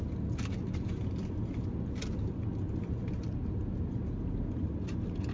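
Steady low rumble of a car heard from inside the cabin, with a few light clicks and rustles scattered through it.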